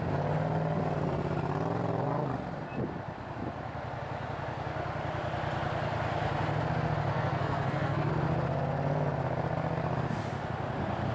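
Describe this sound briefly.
Yamaha MT-07's parallel-twin engine running through a Tiger full exhaust system with decat headers, heard from the rider's position while it creeps through traffic. The revs rise and fall in short pulls of the throttle, over the noise of surrounding traffic.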